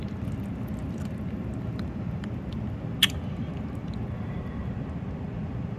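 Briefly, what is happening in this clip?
Wooden chopsticks stirring and lifting instant noodles in a paper cup: faint scattered clicks.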